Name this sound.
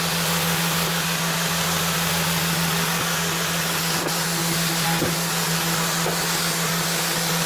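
orbital sander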